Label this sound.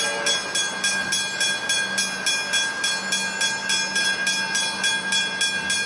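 crossing bell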